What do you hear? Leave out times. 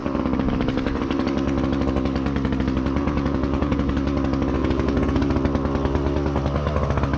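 Petrol brushcutter (strimmer) engine running steadily.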